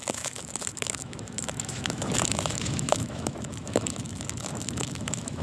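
Blizzard wind buffeting the microphone with a steady rumble, with many small clicks and crackles as wind-driven snow strikes it.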